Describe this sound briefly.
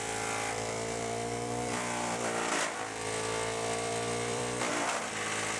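Ohashi GS400D wood chipper's engine running steadily.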